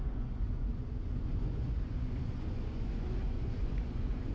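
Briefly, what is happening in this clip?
Wind rumbling on a handlebar-mounted GoPro's microphone as a bicycle rides over town streets.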